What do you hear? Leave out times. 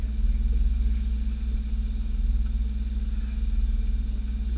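Tour boat's engines running steadily while the boat cruises, a constant low drone with a steady hum over it.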